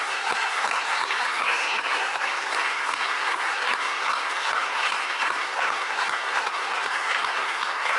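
Audience applauding steadily, with one pair of hands clapping close by about three times a second.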